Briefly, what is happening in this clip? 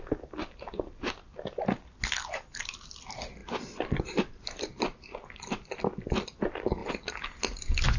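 Close-miked chewing and biting of a blueberry tart: many small, irregular crunches of the crisp pastry shell mixed with soft wet mouth sounds, with fresh bites crackling louder now and then.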